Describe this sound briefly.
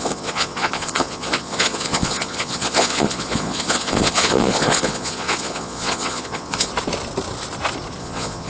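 Paintbrush scraping and dabbing against a corrugated steel container ceiling, irregular brushing strokes and small knocks.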